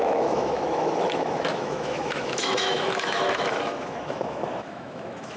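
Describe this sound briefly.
Skateboard wheels rolling on concrete.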